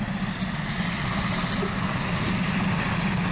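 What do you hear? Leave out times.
Two steam locomotives, both 2-10-0 freight engines of classes 50 and 52, double-heading a passenger train and working under steam.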